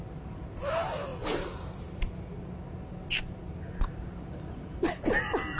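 A woman's short breathy laugh, then a blown kiss and a few soft clicks and mouth sounds.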